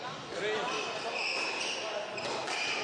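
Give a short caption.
A squash rally: the ball cracking off rackets and walls in quick irregular strikes, with short high squeaks of shoes on the court floor.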